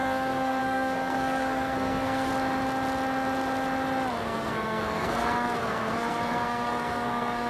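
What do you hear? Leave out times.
Electric motor and propeller of a Horizon Theory Type W flying wing in flight, picked up by its onboard camera as a steady whine over a hiss of rushing air.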